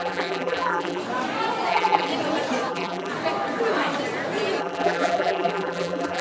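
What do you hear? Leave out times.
Classroom chatter: many voices talking over one another at once in a large, echoing room.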